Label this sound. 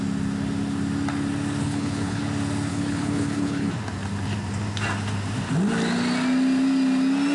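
truck engine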